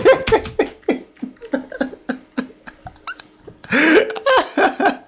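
A man's wordless vocal noises that slide in pitch. One burst is at the start and a louder, drawn-out one comes about three and a half seconds in. Between them are quieter faint knocks and voices.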